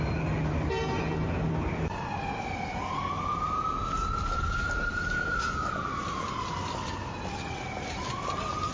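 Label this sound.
siren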